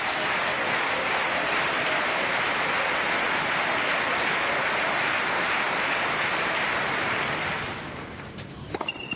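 Tennis crowd applauding steadily, dying away about seven and a half seconds in, followed by a few sharp knocks.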